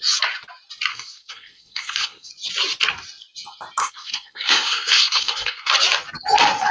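Sheets of paper rustling and being leafed through in short, irregular bursts, heard over a video call.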